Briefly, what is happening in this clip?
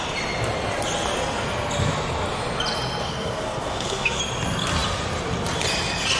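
Badminton hall sounds: court shoes squeaking briefly and repeatedly on the sprung wooden floor, with occasional sharp racket strikes on shuttlecocks, all echoing in the large hall.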